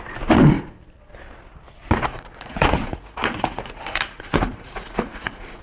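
Cardboard shipping box being opened by hand: a series of short scrapes, rustles and tearing sounds of cardboard, with a brief lull about half a second in.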